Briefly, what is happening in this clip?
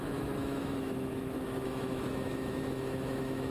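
Motor and propeller of a radio-controlled scale de Havilland Tiger Moth model, heard from on board, running with a steady hum.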